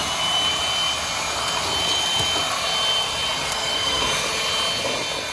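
Tamong cordless stick vacuum switching on: its motor whine rises in pitch for a moment, then settles into a steady high whine over a rush of air as it sucks up wood chips.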